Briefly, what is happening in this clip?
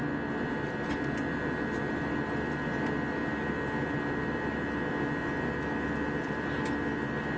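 Steady cabin noise of an Airbus A320-214 in flight: the even rush of airflow with a constant drone from its CFM56 turbofan engines. It holds level throughout, with no change in power.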